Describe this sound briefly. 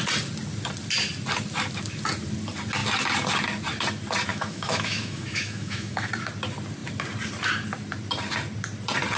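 Wooden spatula scraping and knocking against a metal wok as fried rice is stirred and scooped: a run of irregular clicks and scrapes.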